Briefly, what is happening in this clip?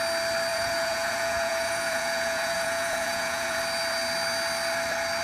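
TACKLIFE 800 W ash vacuum running steadily as its nozzle sucks up fireplace ashes.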